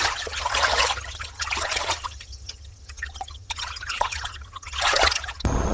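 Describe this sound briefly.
Water ambience: a steady wash of lake surf.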